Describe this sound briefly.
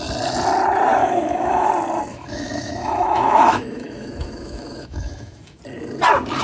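Jack Russell terriers snarling: a long growl.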